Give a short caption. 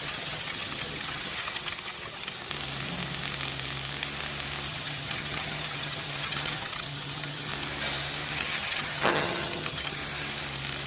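Flux-cored arc welding on carbon-steel plate: the welding arc gives a steady, continuous hiss.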